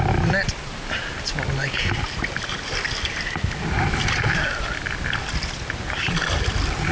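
Soft water splashing and sloshing around a landing net as it is dipped and lifted at the bank with a trout in it, with light clicks of handling. A low wind rumble on the microphone fades out about a second in.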